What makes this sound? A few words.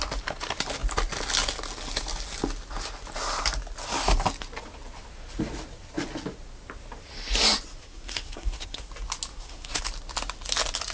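card pack wrapper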